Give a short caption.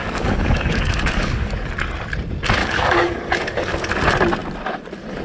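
Mountain bike riding fast down a dirt forest trail: tyres rolling over the dirt, and the bike rattling and clattering over bumps, under a steady rush of wind on the microphone.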